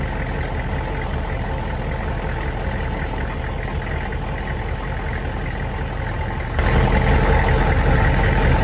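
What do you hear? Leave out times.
A 2000 Hummer H1's 6.5-litre turbo-diesel V8 idling steadily, heard from underneath the truck. It runs so the cooling system builds pressure and shows where the coolant leaks.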